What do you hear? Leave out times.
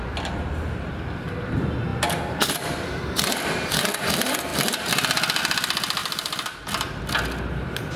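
Pneumatic impact wrench hammering a nut down on a motorcycle frame's steering head.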